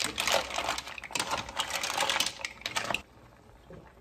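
Mussel shells clattering against each other and the stainless steel pot as they are tossed with a wooden spatula, a dense run of rattling clicks that stops short about three seconds in.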